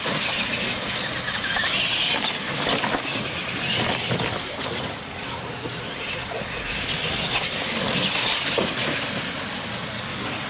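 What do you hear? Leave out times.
Two radio-controlled monster trucks racing on a dirt track.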